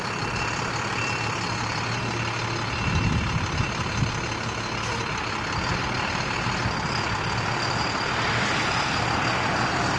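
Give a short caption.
International DT466 inline-six turbo diesel running steadily.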